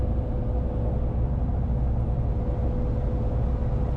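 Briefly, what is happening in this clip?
Massey Ferguson 7244 combine harvester running steadily while cutting rye, with the grain going into the tank. It makes a constant low drone with a steady whine in it.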